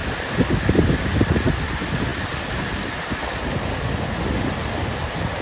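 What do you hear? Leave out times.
Floodwater rushing and churning as it pours over a dry stone wall and across rough ground: a steady rush of white water from run-off off rain-saturated fields. Low gusty bursts come and go underneath.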